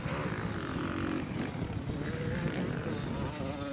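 Small two-stroke Kawasaki youth motocross bike running through a rutted corner, its engine pitch rising and falling as the rider works the throttle. The revs climb sharply near the end.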